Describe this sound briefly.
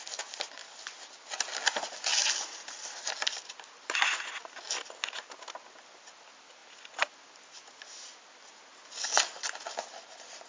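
A folded paper instruction sheet rustling and crinkling in short bursts as it is handled and unfolded.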